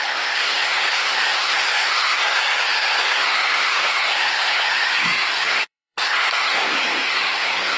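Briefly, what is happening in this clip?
A large bunch of racing bicycles passing close by: a steady hiss and whirr of tyres on asphalt and spinning drivetrains.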